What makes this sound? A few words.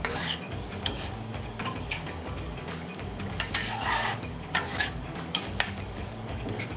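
stirring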